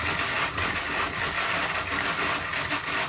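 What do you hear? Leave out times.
Hand-cranked drum carder turning steadily, a continuous whirring rattle of its drums and wire carding teeth as wool is carded.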